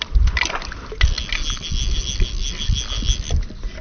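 Water splashing and gear knocking as a hooked tiger trout is played in the shallows. About a second in, a fast, even high-pitched ticking starts and lasts about two seconds.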